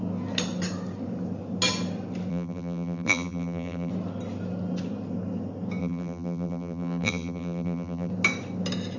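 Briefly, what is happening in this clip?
Metal fork clinking and scraping against a bowl while noodles are eaten, in irregular sharp clicks. A steady low hum runs underneath.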